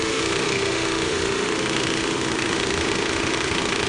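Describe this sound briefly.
A small wooden passenger boat's engine running steadily under way, a continuous low drone with water and wind noise beneath it.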